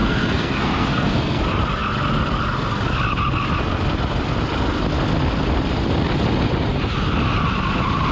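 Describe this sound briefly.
Go-kart engine running hard at racing speed, heard onboard under a heavy rush of wind on the microphone.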